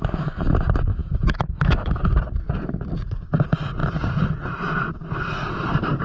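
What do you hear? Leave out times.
Rustling and scraping handling noise on a handheld phone's microphone as it is carried against a nylon puffer jacket.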